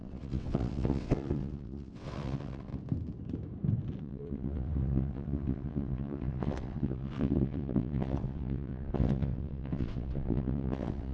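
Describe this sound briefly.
Neighbourhood fireworks going off without a break: many sharp bangs and cracks from aerial shells and firecrackers overlap one another over a constant rumble.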